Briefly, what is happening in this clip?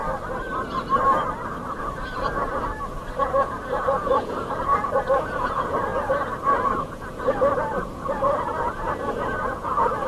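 A flock of wild geese honking, with many short overlapping calls in steady chorus.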